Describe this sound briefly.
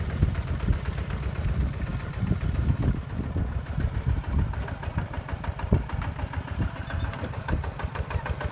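Two-wheel walking tractor's single-cylinder diesel engine chugging steadily under load as it pulls a disc plough through sandy soil, with occasional louder thumps.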